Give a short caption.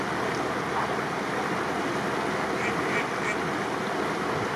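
Steady rush of wind and water from a boat under way on a river.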